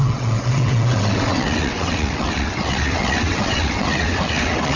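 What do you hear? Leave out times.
TGV Duplex double-deck high-speed train running through at speed.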